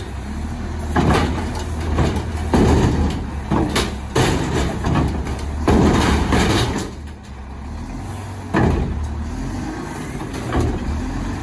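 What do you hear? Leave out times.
Mack LE front-load garbage truck's diesel engine revving under hydraulic load as the Curotto Can arm lifts.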